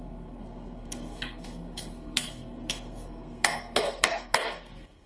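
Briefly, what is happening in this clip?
Fingertips patting a wet sheet mask onto the face.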